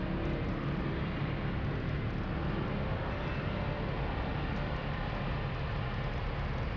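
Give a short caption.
2017 Polaris RZR High Lifter 1000's parallel-twin engine running steadily under way, with tyre and wind noise on a dirt road.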